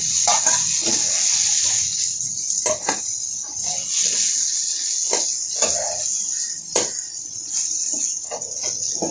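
Tilapia pieces sizzling in oil in a nonstick frying pan, with the hiss thinning toward the end. A wooden spatula scrapes and taps sharply against the pan and a steel bowl several times as the fried fish is lifted out.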